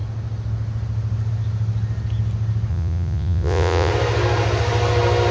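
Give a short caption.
SD60 diesel locomotives' horn blowing two long blasts, a short one and a final long one, the pattern used at a grade crossing, over the steady rumble of the approaching engines. The last blast drops in pitch as the locomotives pass.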